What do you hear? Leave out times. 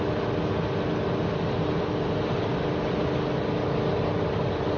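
1975 Ford Bronco's freshly rebuilt engine running at a steady highway cruise, heard from inside the cab, with an even wash of road and wind noise.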